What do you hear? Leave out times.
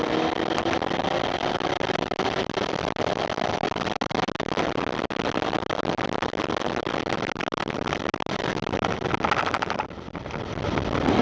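Formula Vee race car's air-cooled Volkswagen flat-four engine at racing speed, heard onboard.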